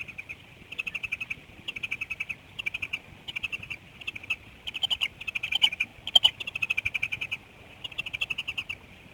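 Bald eagles chittering: a faint series of short bouts of rapid high-pitched notes, about ten notes a second. The calling stops about eight and a half seconds in.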